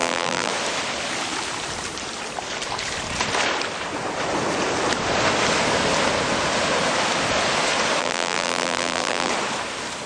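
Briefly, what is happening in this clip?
Sea surf washing ashore.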